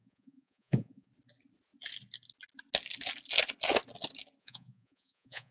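Trading-card foil packs and cards being handled on a table: a sharp click about a second in, then a few seconds of crinkling and rustling with small clicks.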